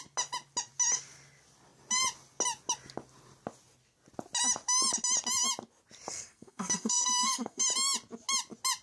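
Plush squeaky toy squeaking over and over as it is bitten and squeezed: short, high squeaks that bend in pitch. They come in quick runs, with a lull a little before halfway and a long, fast run in the second half.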